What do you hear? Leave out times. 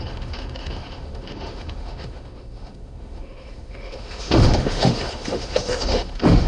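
Dashcam car on a snowy road: steady road and engine rumble heard from inside the cabin.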